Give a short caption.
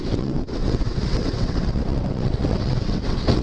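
Wind rushing and buffeting over the microphone of a skier moving downhill.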